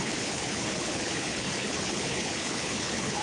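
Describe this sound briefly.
Waterfall rushing close by: a steady, even noise of falling water and spray that does not change.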